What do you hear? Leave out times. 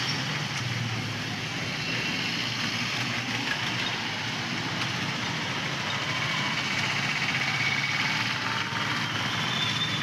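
Steady street traffic with passing motorcycles, a few short horn toots, and voices in the background.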